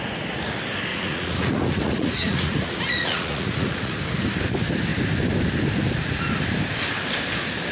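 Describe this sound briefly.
Gusty typhoon wind buffeting the phone's microphone.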